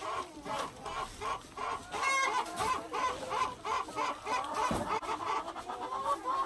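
A flock of laying hens clucking together, a dense run of short repeated calls, with one higher-pitched call about two seconds in.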